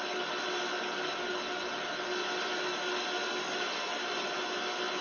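KitchenAid Artisan stand mixer running with its wire whisk attachment, a steady motor whine as it beats oil, sugar and egg yolks in the bowl.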